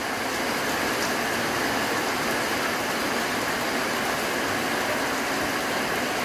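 A light rain shower falling steadily, an even hiss of rain with no breaks or changes.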